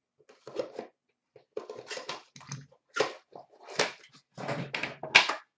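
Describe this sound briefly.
Hands handling a hockey card tin and its packaging: irregular rustling, taps and clunks in clusters, with quiet pauses between.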